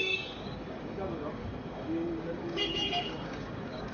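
Vehicle horn tooting twice, once briefly and then a longer toot about two and a half seconds later, over background voices.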